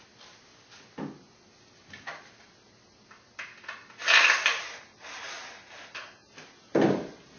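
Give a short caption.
Wooden back slats of a Bear Chair BC800 loveseat being handled.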